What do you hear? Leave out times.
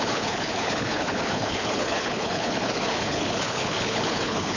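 Freight train of enclosed autorack cars rolling past close by: a loud, steady rumble and rattle of steel wheels on the rails.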